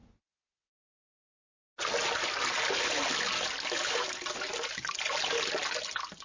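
Water spraying from a garden hose nozzle and splashing onto wet concrete, starting about two seconds in and running unevenly until it cuts off just before the end.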